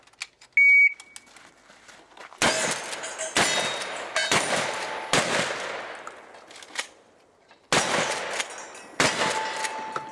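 A shot-timer start beep, then seven shotgun blasts from a Mossberg 835 pump-action 12-gauge: four about a second apart, a pause of about two and a half seconds, then three more about a second apart, each with a reverberating tail.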